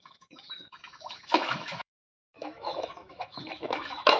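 Water splashing and sloshing in a plastic bath tub around a small child, in irregular bursts, the strongest about one and a half seconds in and near the end, with a short break a little after two seconds.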